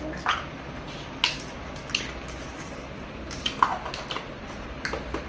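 Small plastic toy kitchen pieces (cups, bowls, pans) clicking and clacking as they are handled and set down on a hard floor, a handful of separate light taps.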